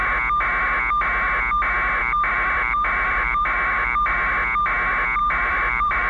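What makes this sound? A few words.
buzz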